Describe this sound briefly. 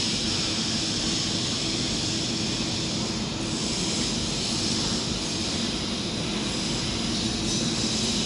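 TIG welding arc on a carbon steel pipe joint, a steady hiss over a constant low hum.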